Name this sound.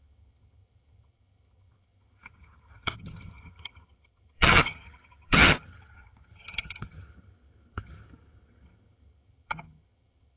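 shotgun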